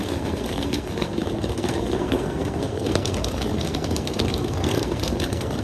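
Steady engine and road noise heard from inside a moving car, with faint irregular ticks and rattles.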